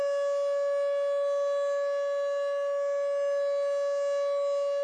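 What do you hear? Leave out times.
Fedelcode dual-rotor Mach 5 outdoor warning siren sounding the full-alert signal, a loud steady tone held at one pitch with no rise or fall. It runs sluggishly and never reaches full speed.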